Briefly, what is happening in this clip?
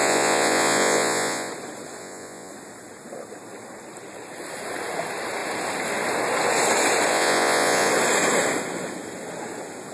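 Sea waves washing up on a beach.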